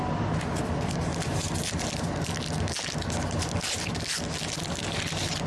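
Football trading cards and their pack wrapper being handled, a dense run of crisp crackles and clicks that is busiest in the middle, over a steady low hum.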